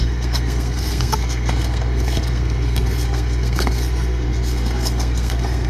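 Topps baseball cards being thumbed off a stack in the hands one by one: faint rustling and soft ticks, with one sharper click about a third of half a second in, over a low steady hum.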